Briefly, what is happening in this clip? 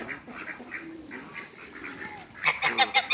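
Domestic ducks quacking.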